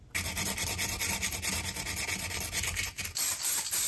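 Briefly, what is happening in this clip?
Aerosol spray-paint can hissing.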